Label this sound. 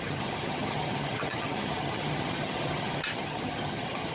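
knocks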